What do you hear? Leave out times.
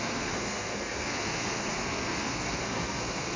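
Hot air balloon's propane burner firing in one long, steady blast.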